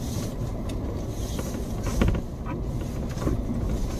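Steady low rumble of a Mahindra Thar's engine and tyres, heard from inside the cab as it creeps down a snow-packed road, with a few short knocks and creaks from the vehicle going over the ruts. The loudest bump comes a little over two seconds in.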